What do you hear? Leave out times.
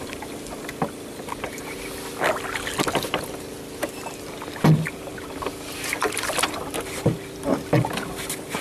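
Fishing from a small boat.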